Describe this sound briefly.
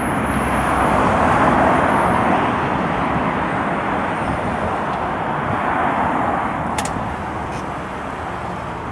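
Road traffic noise.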